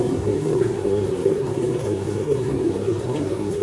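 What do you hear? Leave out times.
Aquarium aeration bubbling and water splashing in the tank over a steady low hum.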